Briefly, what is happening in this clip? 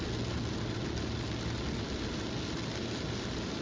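Steady drone inside a moving car in heavy rain: a constant low engine hum over an even hiss of tyres on the wet road and rain on the windshield.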